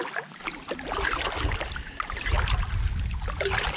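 Kayak paddle strokes splashing and dripping in the water, with wind rumbling on the microphone from about a second in.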